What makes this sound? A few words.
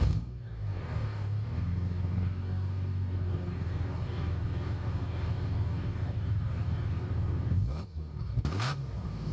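car engine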